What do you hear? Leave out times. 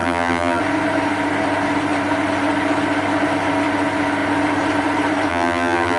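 Small Chinese metal lathe running with the power feed engaged, its leadscrew turning and driving the carriage along the bed to spread freshly applied lubricant over the leadscrew threads. A steady motor and gear-train hum holding several constant tones.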